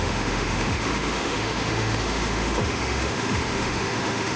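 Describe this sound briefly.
Old Massey Ferguson tractor's diesel engine idling steadily with its rocker cover off and the valve gear exposed, just after being reassembled.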